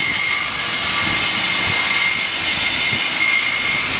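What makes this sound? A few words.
air tool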